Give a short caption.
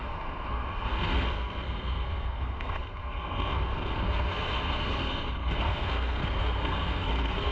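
Motorcycle riding with its engine running under wind rushing over the microphone.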